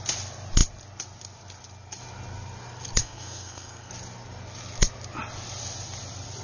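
Hand pruning shears (secateurs) snapping shut three times, about two seconds apart, cutting through durian branches; the first snip is the loudest.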